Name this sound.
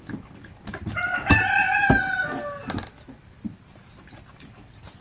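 rooster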